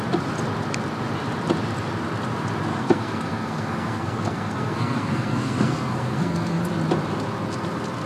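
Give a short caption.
Steady road noise inside a moving car at highway speed: engine and tyre noise, with a few faint clicks now and then.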